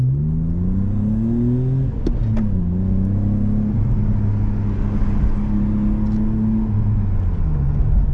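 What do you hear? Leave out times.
BMW E34's straight-six engine pulling through the gears of its manual gearbox.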